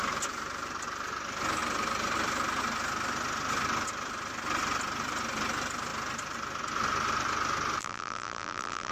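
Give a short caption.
New Holland tractor's diesel engine running steadily under way on a dirt track, heard from the driver's seat, with scattered short clicks and rattles.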